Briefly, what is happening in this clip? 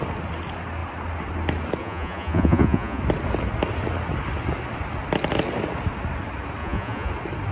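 Aerial fireworks shells bursting: a string of booms and pops.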